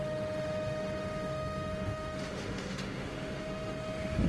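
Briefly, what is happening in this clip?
Chevrolet Silverado 3500HD's 6.6 L V8 turbo diesel engine running.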